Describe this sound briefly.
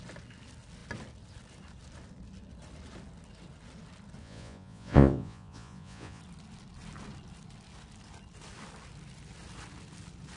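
Plastic-gloved hands mixing cut cabbage and green onions with chili seasoning in a stainless steel bowl: continuous wet squishing and rustling of the leaves and gloves.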